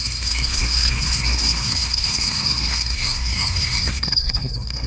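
Steady high-pitched chirring of crickets or similar insects. Near the end it comes with faint rapid ticking from a spinning reel being wound in.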